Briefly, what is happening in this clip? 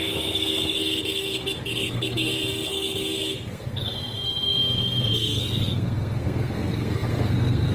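Motorcycle engine running while riding, heard from on the bike.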